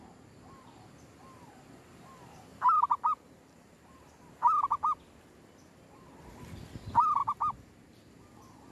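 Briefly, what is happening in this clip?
Zebra dove (perkutut) in a wire cage cooing.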